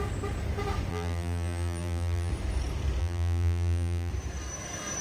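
Heavy truck engine passing with a deep rumble that builds to its loudest about three to four seconds in and then falls away near the end. A run of short horn toots sounds in the first second.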